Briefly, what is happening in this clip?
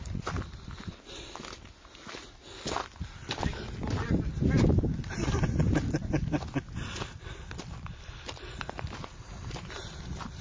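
Footsteps crunching over loose stones and gravel, a steady walking pace of crunches.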